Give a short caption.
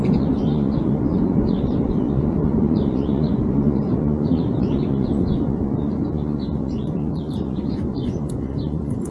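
Small songbirds chirping.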